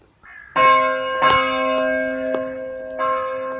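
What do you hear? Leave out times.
Swinging church bells of a four-bell ring starting up for the full peal.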